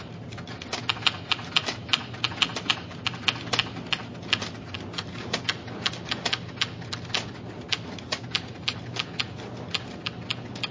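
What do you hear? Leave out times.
Manual typewriter keys struck in a fast, uneven run of sharp clacks, over a low steady hum.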